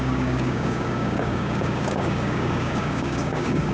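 Steady vehicle and street noise around a parked van, with several short knocks and bumps as people are bundled in through its side door. A low hum cuts off under a second in.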